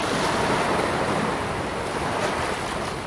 中澳沙灘, Hsiao Liouciou Island - Small beach
Small beach, The sound of waves and tides, Yacht whistle sound
Zoom H2n MS +XY
Pingtung County, Liuqiu Township, 觀光港路30號, 1 November 2014, 16:41